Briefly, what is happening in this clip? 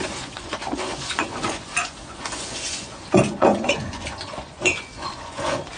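Spoons scraping and tapping on disposable plastic plates as people eat.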